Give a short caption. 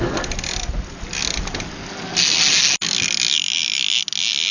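Spinning reel cranked with rapid ratchet-like clicking as a hooked paddlefish is reeled in to the boat, over a steady outboard motor hum and wind on the microphone.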